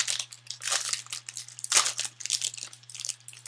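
Foil wrapper of a trading-card pack crinkling and crackling in a string of irregular rustles as it is torn open and crumpled by hand, loudest about one and a half seconds in. A steady low hum runs underneath.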